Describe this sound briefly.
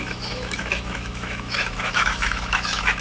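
Wire whisk beating eggs and sugar in a ceramic bowl: quick, uneven swishing strokes with the wires clicking against the bowl, over a steady low hum.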